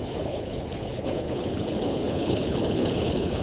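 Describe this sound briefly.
A motorcycle being ridden, its engine running under a heavy rush of wind on the microphone.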